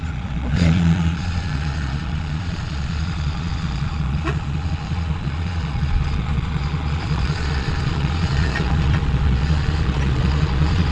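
Lifted Ford F450 Power Stroke diesel pickup crawling up a rocky trail toward the microphone, its engine a steady low rumble that grows louder as it nears. A single sharp click comes a little before halfway.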